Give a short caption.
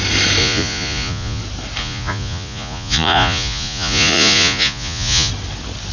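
A person breathing out heavily in several noisy puffs through the nose and mouth.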